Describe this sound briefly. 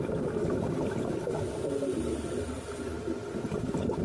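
Scuba diver breathing underwater through a regulator: a hiss on each inhale alternating with a long bubbling rush of exhaled air.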